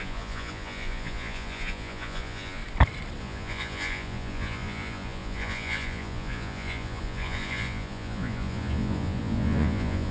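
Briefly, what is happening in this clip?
Kayak being paddled on calm water: quiet splashing and dripping from the paddle blades.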